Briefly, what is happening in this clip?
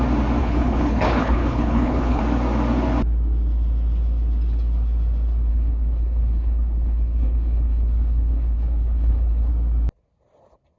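Steady machine hum with a strong low drone.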